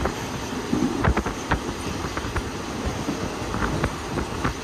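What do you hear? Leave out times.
Heard from on board, a passenger train running along the line: a steady rumble of wheels on rail with irregular clacks, knocks and rattles from the carriage.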